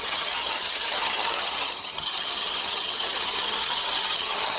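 Spring-driven wooden clockwork of a karakuri archer doll (yumi-hiki dōji) running, a steady, rapid clatter of its gear train.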